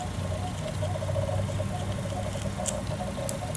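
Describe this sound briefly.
Light clicks and scrapes of metal as the rear crankcase cover is worked off an OS 46AXII two-stroke model engine by hand, over a steady low hum.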